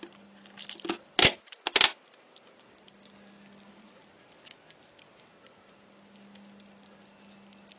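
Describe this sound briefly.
Adhesive tape being pulled off its roll and pressed around a lithium-ion polymer pouch battery: intermittent ripping and crinkling, with sharp clicks and knocks as the battery and roll are handled on a wooden bench.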